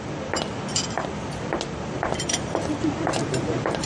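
Footsteps clicking on a hard floor, about seven even steps at a walking pace of roughly two a second.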